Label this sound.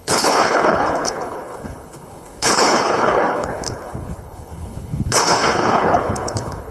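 revolver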